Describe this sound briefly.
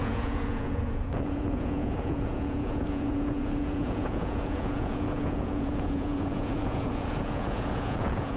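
A truck running at highway speed, with steady engine and road noise.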